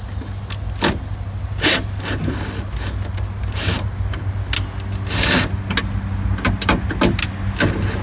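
Scattered clicks, knocks and light clatter of tools and metal door hardware being handled inside a car door, over a steady low hum. A short rustle comes about five seconds in.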